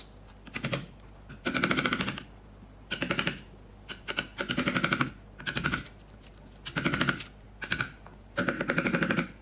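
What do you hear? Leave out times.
Steel wood chisel cutting into a softwood board, chopping and paring out a shallow recess.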